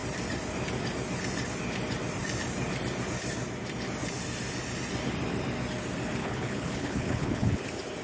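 Roof-coating spray rig running: a steady machine drone with a constant high hiss.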